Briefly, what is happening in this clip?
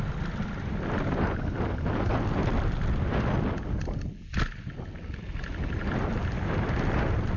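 Wind buffeting the camera microphone and mountain bike tyres running over a dirt trail at speed, a steady loud rumble.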